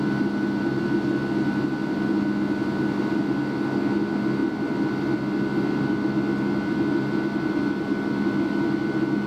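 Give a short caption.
Rolls-Royce RB211-535E4B turbofan engines of a Boeing 757-300 in flight, heard from inside the cabin over the wing: a steady, loud drone with a constant whine on top.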